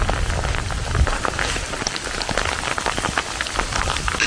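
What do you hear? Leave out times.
Rain falling, with single drops striking a surface as irregular sharp taps.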